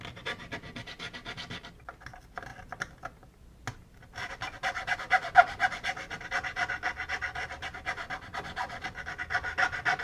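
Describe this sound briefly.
Hand tool scraping and filing at the edge of a freshly drilled hole in a plastic front panel, enlarging it to take a potentiometer's bushing. It comes in three spells of quick rasping strokes.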